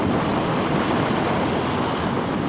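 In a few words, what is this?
vehicle horn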